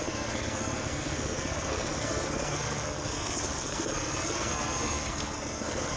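Adventure motorcycle engine running at low speed, heard from on the bike while it rides a rough woodland trail, with a steady fast pulsing.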